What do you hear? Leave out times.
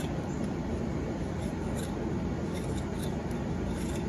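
ESEE 4 fixed-blade knife shaving pine, a run of small, faint scraping cuts as a spoon handle is whittled, over a steady low background noise.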